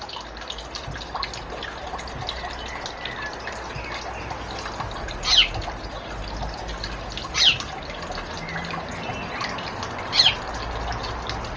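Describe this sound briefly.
A thin stream of water trickling from a rock lip into a shallow stone garden pool.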